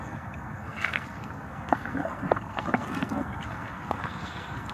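Small lake waves lapping at a grassy shore, with wind on the microphone and a few short splashes and knocks between about one and three and a half seconds in.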